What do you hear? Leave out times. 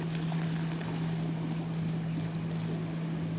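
Wind on the microphone and gentle surf at a shallow beach, under a steady low hum that holds one pitch.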